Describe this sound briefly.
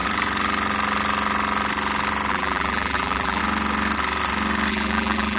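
SEL 1550 Major model steam engine running steadily in steam, the small cylinder driving its flywheel at an even speed, with a constant low hum.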